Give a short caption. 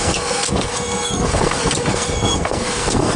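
Table saw running with a steady hum while short wooden boards are ripped one after another. The noise swells with each cut and falls back between them, with sharp knocks of wood pieces on the saw table.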